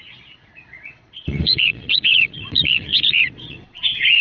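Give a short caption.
Female red-whiskered bulbul calling.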